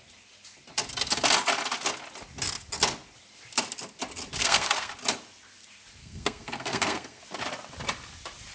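Ice cubes clattering and rattling against a hard container as they are handled, in several separate bursts with smaller clicks in between.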